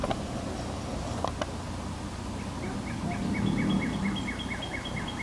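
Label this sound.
bird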